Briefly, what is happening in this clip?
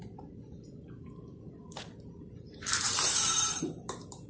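Coffee brewing gear being handled on a countertop.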